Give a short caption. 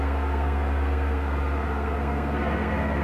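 Tormach PCNC 1100 CNC mill's spindle running a long end mill through an aluminum pocket, a steady machining hum.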